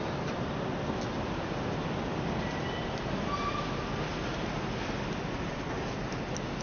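Steady city road traffic noise: a continuous rumble of passing vehicles with no distinct events.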